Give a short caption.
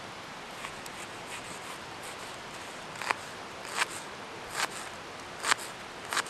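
Knife chopping shallots on a chopping board. It starts with a few scattered cuts.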